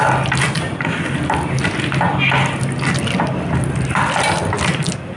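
Bare hand mashing and mixing roasted eggplant with chopped onion on a steel plate: irregular squishes, with fingers and food scraping and tapping on the metal.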